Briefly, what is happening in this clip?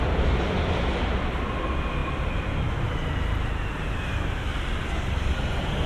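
City street traffic: a steady road rumble.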